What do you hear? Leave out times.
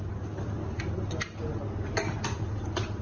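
Metal spatulas clacking and scraping on a cold stone slab as ice cream is chopped and mixed with chocolate chips and wafer rolls. About six sharp, irregular clacks over a steady low hum.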